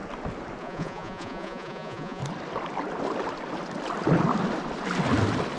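Kayak being paddled on a creek: paddle strokes and water splashing and rushing around the boat, louder from about three and a half seconds in.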